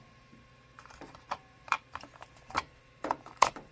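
AA batteries clicking and knocking against a plastic remote control's battery compartment as they are fitted one-handed: several separate sharp clicks, the loudest near the end.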